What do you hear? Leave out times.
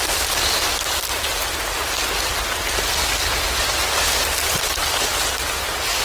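Night-time forest ambience.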